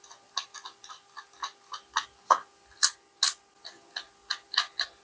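A nut being threaded by hand onto a small 5 mm screw in a plastic enclosure: a string of irregular light metal and plastic clicks, about two or three a second, the two sharpest a little after three seconds in.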